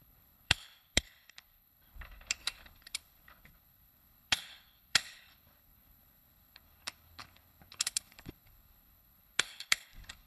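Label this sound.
torque wrench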